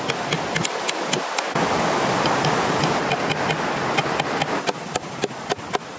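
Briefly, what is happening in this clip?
Small axe chopping at a bamboo pole.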